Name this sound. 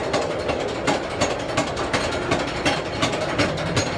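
rail vehicle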